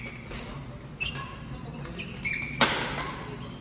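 Badminton rally: several short, high squeaks of court shoes on the floor and the crack of rackets hitting the shuttlecock. The loudest is a sharp hit about three seconds in, with a short echo after it.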